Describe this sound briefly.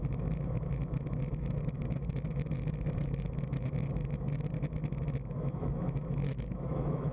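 Steady wind buffeting and tyre rumble on a bicycle-mounted action camera while riding on the road, with a couple of brief knocks.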